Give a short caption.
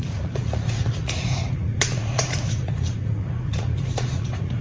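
Light clicks and taps of plastic tubs and a lid being handled on a counter, scattered through.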